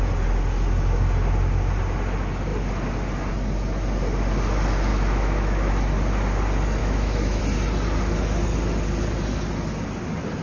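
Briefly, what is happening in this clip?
Steady low drone of a truck's engine heard inside the cab while driving through heavy, wind-driven rain.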